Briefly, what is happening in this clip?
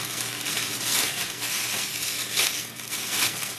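Thin clear plastic clothing bags crinkling irregularly as hands handle them.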